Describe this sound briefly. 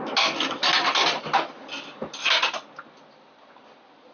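Benchrest rifles firing along a covered firing line: around ten shots at irregular intervals, overlapping from several benches, each with a long echoing decay under the roof.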